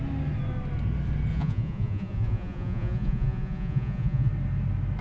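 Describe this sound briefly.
John Deere tractor's engine droning steadily, heard from inside the closed cab while it pulls a grain cart.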